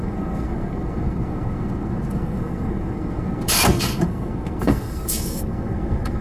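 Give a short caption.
Scania R450 truck's diesel engine idling with a steady low rumble.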